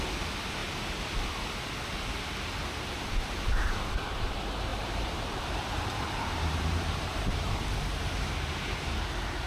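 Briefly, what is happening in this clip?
Heavy thunderstorm rain pouring down as a steady rushing hiss.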